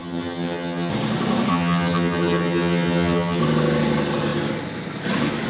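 A motor vehicle's engine running at a steady pitch, growing louder over about a second, holding, then fading out about two-thirds of the way through; a few short noisy bursts follow near the end.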